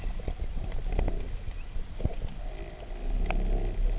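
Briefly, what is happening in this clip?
Muffled underwater sound picked up by a submerged camera.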